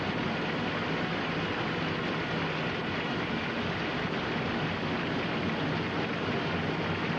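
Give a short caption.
A steady, even hiss with no change in level and no distinct events.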